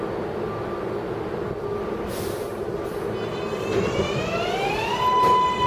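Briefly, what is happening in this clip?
New York City Subway trains of R142A and R188 cars running through an elevated station: a steady rumble of wheels on rail with frequent clicks.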